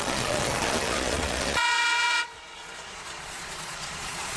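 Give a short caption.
Toy trains running fast on plastic track, a steady loud rattle of motor and wheels clattering over the track joints.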